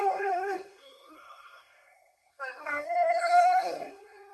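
A dog howling: one howl trails off about a second in, then a second howl starts past the halfway point and breaks off shortly before the end.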